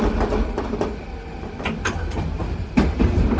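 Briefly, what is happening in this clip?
Keifuku Randen electric railcar running, heard from inside the car: a steady low rumble of motors and wheels on the rails, broken by frequent sharp clicks and knocks as the wheels pass over rail joints and points.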